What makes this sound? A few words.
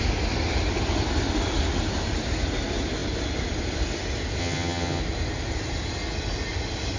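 freight train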